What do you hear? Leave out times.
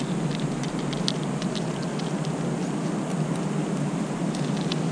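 A squirrel eating from a pile of mixed bird seed and cracked corn, with scattered sharp little clicks and crunches as it chews and picks through the kernels.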